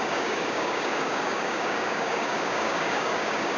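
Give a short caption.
R68 subway car at speed, heard from inside the car: a steady, loud rush of wheel and track noise.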